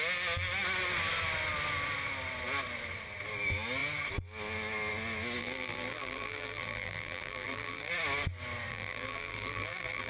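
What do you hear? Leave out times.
Small 65cc two-stroke motocross bike engines revving, their pitch rising and falling again and again, with voices mixed in.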